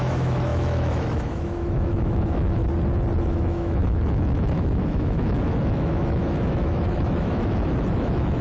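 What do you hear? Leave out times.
Loud, steady rush of wind buffeting the microphone in a Sea King helicopter's rotor downwash, mixed with the helicopter's engine and rotor noise and the inflatable lifeboat's outboard motor running.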